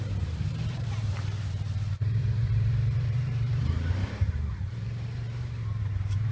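Side-by-side UTV engines running steadily at low revs, with an abrupt jump in loudness about one and a half seconds in and a brief rise in engine speed about three and a half seconds in.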